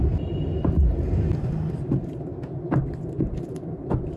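Kitchen knife cutting soft mung bean jelly, tapping faintly on the cutting board: a few light knocks at uneven intervals.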